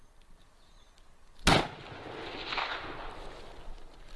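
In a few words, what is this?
rifle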